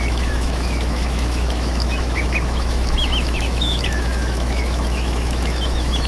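Waterfall rushing steadily, with faint bird chirps scattered behind it, mostly in the middle, and a constant low hum underneath. The hum is background noise in the field recording, and the birds are mixed too quietly under the water.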